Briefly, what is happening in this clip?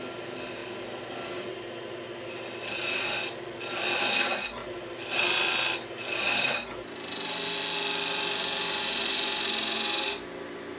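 A wood lathe running while a hand-held turning tool cuts the edge of a spinning plywood disc, shaping it into a belt pulley.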